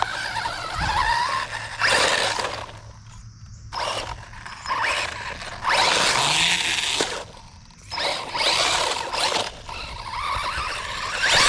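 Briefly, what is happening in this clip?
1/16-scale HBX 16889A Pro RC truck's brushless electric motor and geartrain whining in repeated short throttle bursts, with brief pauses between them.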